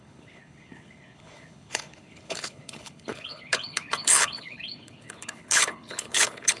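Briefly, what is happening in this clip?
A socket ratchet clicks in quick runs, in two long spells with a short pause between them, as the bolts holding a small engine's air filter housing are backed off to get at the carburetor.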